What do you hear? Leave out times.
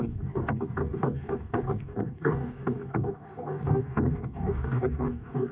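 Small boat on the sea with a steady engine hum, water noise and short knocks.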